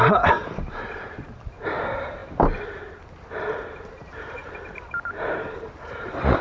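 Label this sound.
panting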